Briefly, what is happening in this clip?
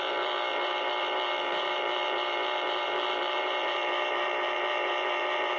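Sonar FS-23 tube CB radio's speaker sounding a steady, unbroken whine of several tones at once, with no voices: a signal or interference covering the channel.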